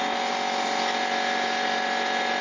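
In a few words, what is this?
spray gun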